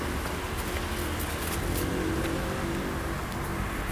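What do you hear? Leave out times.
Uerdingen-type diesel railbus pulling away along the track, its engine rumble fading steadily into the distance. A few sharp clicks come through.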